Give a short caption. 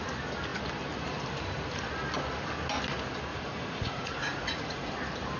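Spoons and dishes clinking while eating: a few scattered light clinks.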